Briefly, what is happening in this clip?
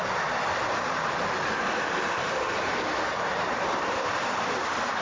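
Freight train of empty double-deck car-carrier wagons passing at speed, its wheels on the rails making a loud, steady rushing rumble.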